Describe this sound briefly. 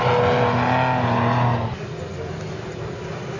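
Toyota Land Cruiser engine held at high revs under load, pulling the SUV across a steep sand dune, its pitch stepping slightly.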